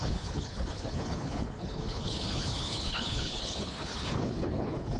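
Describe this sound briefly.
Go-kart racing heard from the driver's helmet: steady rushing wind and running noise.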